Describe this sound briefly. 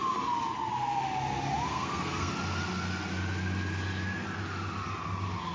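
Fire truck siren wailing, its pitch rising and falling in slow cycles, with a heavy engine rumble as the truck passes.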